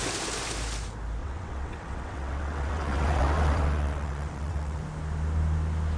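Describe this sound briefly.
A passing electric train and running water in a small canal.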